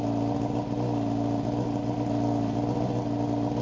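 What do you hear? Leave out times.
Yamaha R6's inline-four engine running steadily at idle, just fired up after a stator replacement to check that the charging system works.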